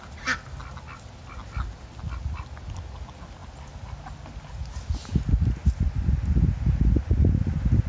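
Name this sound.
duck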